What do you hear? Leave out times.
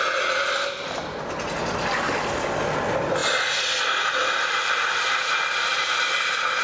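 Peracetic acid sanitiser forced by CO2 pressure out through a beer keg's fitting valve, spraying and hissing in bursts. The valve is being flushed of leftover beer and infection.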